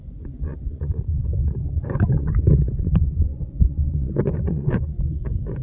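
Swimmers' water sloshing and splashing, heard muffled with heavy low rumbling and scattered knocks, busiest in the middle.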